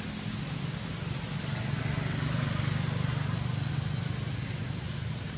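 A motor vehicle engine running nearby: a steady low rumble that swells a little in the middle.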